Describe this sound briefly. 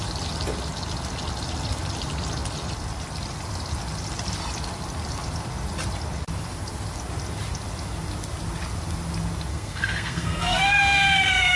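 A cat meowing.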